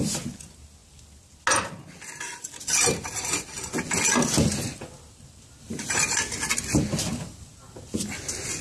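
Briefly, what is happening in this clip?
Metal tools clinking and scraping on an aluminium outboard gearcase as a pry bar works the old water pump impeller and plate up off the driveshaft.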